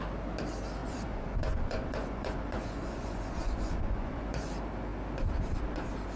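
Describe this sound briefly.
Pen writing on a board: faint scratching and tapping strokes as a word is written.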